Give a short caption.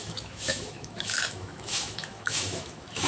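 Pani puri being eaten close up: crisp puri shells bitten, crunched and chewed in a string of short, irregular bursts.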